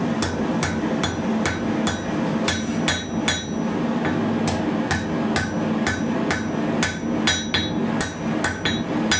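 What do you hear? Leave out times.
Hand hammer striking a red-hot bar of 1095 high-carbon steel on an anvil, forging a knife blank.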